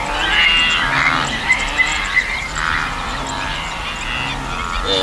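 Chorus of many overlapping croaking animal calls, each short, continuing throughout.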